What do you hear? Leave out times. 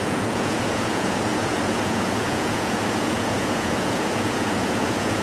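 Waterfall: water pouring over rock in a loud, steady, unbroken rush.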